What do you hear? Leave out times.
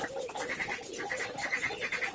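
Paintbrush bristles scrubbing and dabbing on paper in quick, short, repeated strokes, over a steady, slightly wavering hum.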